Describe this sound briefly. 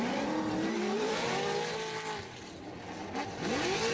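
Drift cars' engines revving hard, the pitch swinging up and down again and again as the drivers work the throttle through the slides, over the screech and hiss of spinning, smoking rear tyres.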